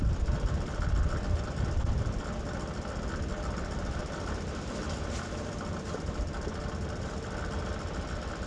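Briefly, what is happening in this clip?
Engine idling steadily, a low rumble with a steady hum.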